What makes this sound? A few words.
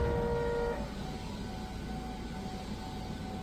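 train horn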